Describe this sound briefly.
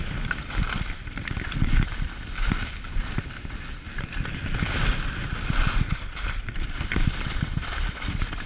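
Skis scraping and carving over packed snow through a run of turns.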